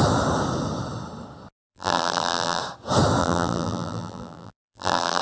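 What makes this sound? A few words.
breathing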